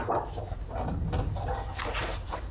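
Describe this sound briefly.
Rummaging through sheets of paper and card: irregular rustling and soft knocks.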